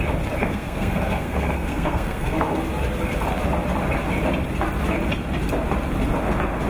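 Steam roller and steam traction engine rolling past close by on wet cobblestones: a steady, loud rumbling clatter of iron wheels and running gear, mixed with rain.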